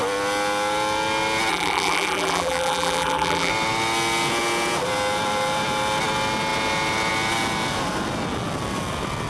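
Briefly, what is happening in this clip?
Yamaha R1 RN32's crossplane inline-four under full throttle.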